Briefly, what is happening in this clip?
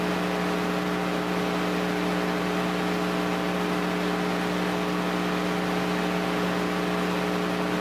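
Steady electrical mains hum in the recording's sound system, a low hum of several steady tones over faint hiss, unchanging throughout.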